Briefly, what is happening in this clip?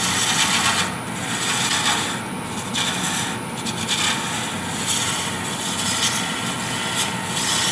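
Wood lathe running while a hand-held turning tool cuts the small spinning spindle of a wooden bell ornament.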